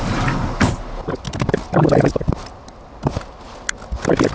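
Scattered sharp clicks and knocks of handling as parts of a disassembled FN SCAR 17S rifle are picked up and turned over.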